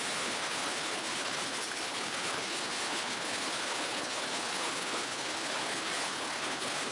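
Fast river water rushing and churning over stones at the bank: a loud, steady rush with no let-up.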